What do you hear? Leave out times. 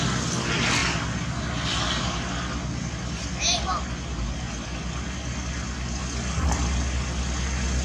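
A motor vehicle engine running.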